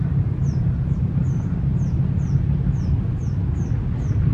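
A small animal's high, short, falling chirp repeated steadily about three times a second, over a steady low rumble.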